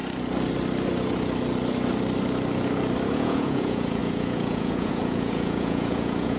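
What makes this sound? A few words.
boat engine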